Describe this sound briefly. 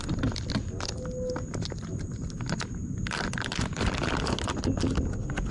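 Irregular clicks, taps and rustling from an angler moving about on a wooden dock and handling a fishing rod.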